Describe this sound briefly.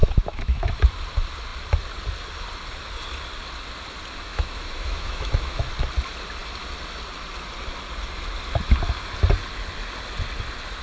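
Steady rushing of a rocky mountain stream, water running over boulders, with irregular dull thumps.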